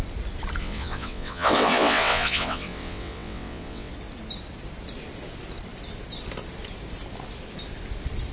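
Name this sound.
fish splash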